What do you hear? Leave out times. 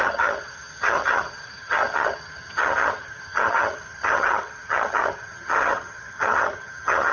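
Steam-locomotive chuffing from the sound decoder of an HO-scale brass Southern Pacific AC-12 cab-forward model, played through its small onboard speaker.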